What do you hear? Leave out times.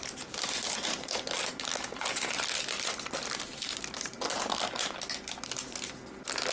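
Plastic cling wrap crinkling in repeated bursts as it is pulled over a metal loaf pan and tucked around its sides.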